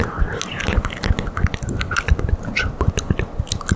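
Close-up wet mouth sounds, many irregular sharp clicks and smacks several times a second, mixed with soft unintelligible whispering right into a foam-covered microphone.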